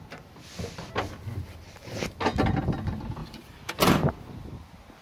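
Knocks and clunks of a person climbing down out of a military truck cab, with one loud thump about three and a half seconds in.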